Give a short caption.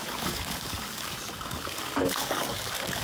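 Water pouring from a fish-transport tank's chute into a pond, splashing on the surface as tench are released, with a few sharper sounds.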